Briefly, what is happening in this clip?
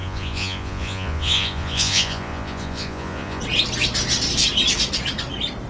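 A flock of budgerigars chattering.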